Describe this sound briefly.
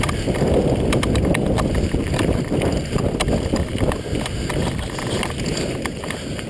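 Mountain bike being ridden over a rocky dirt trail, heard from the bike-mounted camera: a loud wind rumble on the microphone with constant rattles and knocks as the bike goes over bumps.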